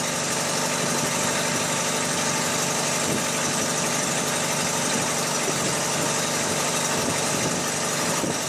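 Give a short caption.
Boat engine running steadily under way, with water rushing along the wooden hull.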